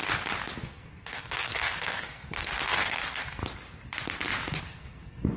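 Spinner firework going off: four bursts of hissing and crackling, each about a second long, then a single sharp pop near the end.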